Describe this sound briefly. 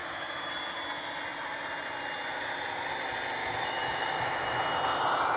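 Heljan model of the Falcon diesel locomotive with a DCC sound decoder playing its Maybach diesel engine sound through the model's speakers as it runs along the track hauling coaches.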